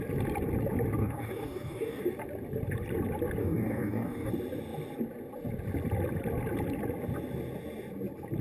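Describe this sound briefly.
Scuba regulator breathing heard underwater.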